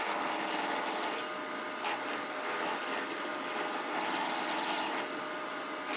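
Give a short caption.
Wood lathe motor whining as it speeds up.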